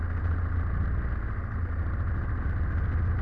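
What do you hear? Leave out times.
Predator 212cc single-cylinder four-stroke inboard engine starting: a few faint clicks and two short bursts of cranking.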